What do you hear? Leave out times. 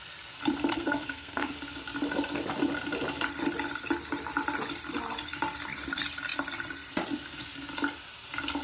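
Tap water running into a bathroom sink.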